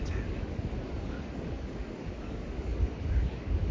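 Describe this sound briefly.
Wind buffeting the microphone over the steady wash of surf.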